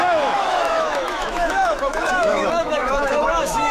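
A dense crowd at close range, many people talking and calling out over each other at once.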